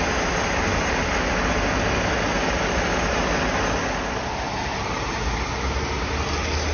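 A semi truck's diesel engine and vehicle noise running steadily, with the low rumble growing deeper and stronger about halfway through.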